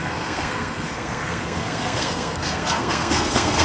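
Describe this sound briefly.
Norfolk Southern intermodal freight train rolling slowly past below, its steel wheels clattering over the rail joints in a steady rumble.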